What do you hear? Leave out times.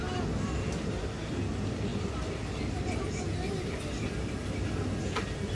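Steady rumble of a passenger train carriage in motion.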